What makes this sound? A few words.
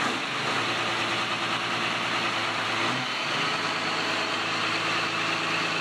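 car engine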